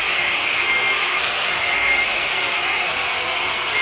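Handheld hair dryer blowing steadily, a thin whine over the rush of air, drying freshly rolled magnetic wall paint.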